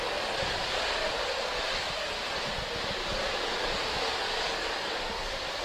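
Magic Mobility Frontier V6 mid-wheel-drive power wheelchair spinning in place: its drive motors and large low-pressure off-road tires make a steady running noise on the floor.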